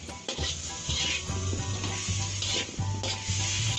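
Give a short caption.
Metal spatula stirring and scraping chicken pieces, potatoes and spices around a frying pan, with irregular scrapes and clacks over a steady sizzle of frying.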